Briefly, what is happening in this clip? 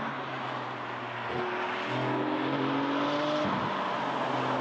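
Porsche 911 GT2 RS's twin-turbo flat-six at full race pace, heard from the roadside, its pitch climbing through the gears and dropping on lifts and shifts.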